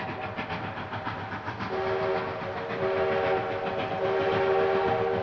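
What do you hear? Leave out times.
Durango and Silverton narrow-gauge steam locomotive sounding its whistle, a long chord of several notes.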